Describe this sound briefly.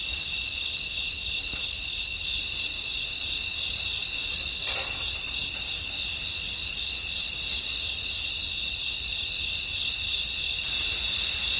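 Night chorus of crickets and other insects: a steady high trill, with another insect chirping in short repeated bursts over it, and a low rumble underneath.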